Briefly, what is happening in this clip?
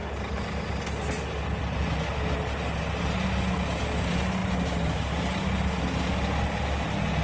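Diesel engine of a Scania R480 hooklift truck running steadily, with a thin high whine over it.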